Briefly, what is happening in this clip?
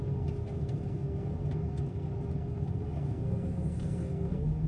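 Wheel loader's diesel engine running steadily, heard from inside the cab, with a whine that keeps rising and falling as the machine works and a few short knocks.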